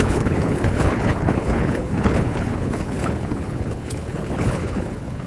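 Heavy rain falling with wind, a dense steady rush with many sharp drop impacts through it, easing slightly toward the end.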